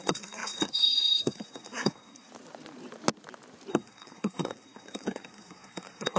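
A whistle blown once in a short steady blast a little over half a second in, during a ring-sport bite exercise with a Bouvier des Flandres. Scattered sharp ticks and taps follow.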